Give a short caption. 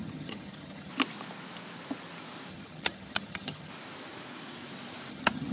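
Fishing line being flossed through the foam adhesive tape behind a car's rear bowtie emblem, heard as scattered small sharp clicks and taps from the gloved hands and the line spool.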